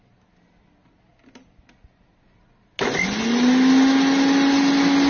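Electric mixer grinder (mixie) with a steel jar switched on about two and a half seconds in, spinning up quickly and then running loud and steady with a strong hum. It is grinding ginger, garlic, green chilli and fennel seeds into a coarse paste. Before it, a faint click.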